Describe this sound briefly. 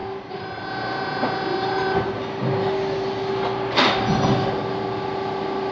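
Steady hum of workshop machinery with a constant tone, broken by a few sharp metal knocks.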